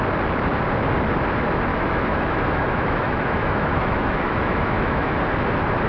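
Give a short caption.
Steady, loud rush of wind and propeller noise picked up in flight by an FPV model aircraft's onboard camera, with a faint steady motor tone underneath.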